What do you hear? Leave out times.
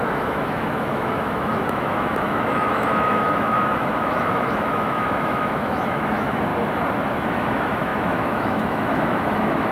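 Steady distant city din of traffic and rail noise heard from high above the town.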